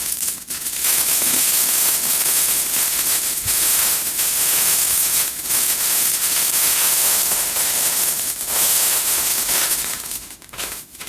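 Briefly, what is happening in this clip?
A clear plastic bag packed with small baggies of diamond painting drills being handled and rustled, a continuous crinkling.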